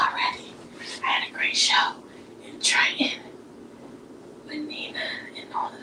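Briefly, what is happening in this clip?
A woman whispering on and off, over a steady low hum.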